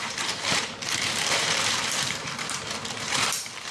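Scissors cutting into a plastic mailer bag and the plastic crinkling and rustling as it is torn open and handled, with a sharp click about three and a half seconds in.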